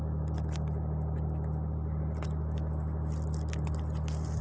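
Steady low drone of a ship's machinery, with scattered close clicks and scrapes of handling on top.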